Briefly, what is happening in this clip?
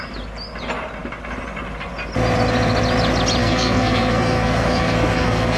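Diesel tipper lorry running as it tips and spreads road stone.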